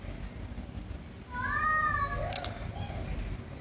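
A house cat meows once, a single call that rises then falls in pitch about one and a half seconds in. A couple of light clicks follow right after it, over a faint low background rumble.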